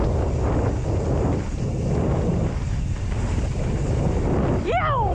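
Wind buffeting the action-camera microphone while a Pyga Hyrax enduro mountain bike rolls fast down a dirt forest trail, the tyres rumbling over the ground. Near the end a voice gives one short whoop that falls in pitch.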